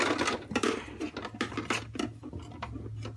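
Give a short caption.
Silverware and dishes clinking and clattering as they are washed and sorted by hand: a scattered string of sharp knocks and clinks.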